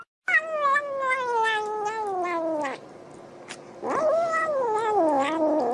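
Domestic cat meowing: a short rising meow, then two long drawn-out meows. The first of the long ones falls steadily in pitch over about two and a half seconds; the second wavers up and down for about two seconds.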